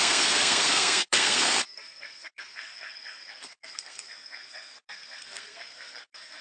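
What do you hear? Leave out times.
Rushing water of a rainforest stream tumbling over rocks.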